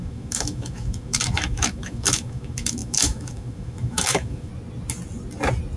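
Irregular small clicks and crackles from a honeycomb beeswax sheet being pinched and rolled tightly around a candle wick by hand, loudest around the middle.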